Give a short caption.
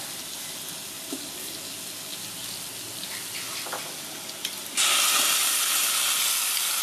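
Chopped onion and garlic sizzling in a stainless steel saucepan while a wooden spatula stirs and scrapes them.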